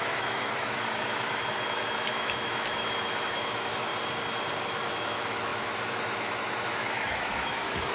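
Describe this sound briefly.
Vacuum cleaner with a brush nozzle running steadily, a constant whirring motor noise with a steady high whine.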